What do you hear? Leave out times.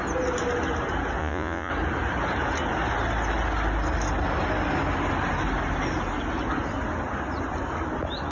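Early-morning birds.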